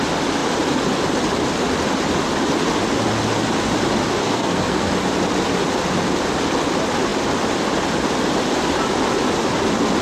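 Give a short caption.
Small waterfall on a snowy mountain creek pouring into a plunge pool.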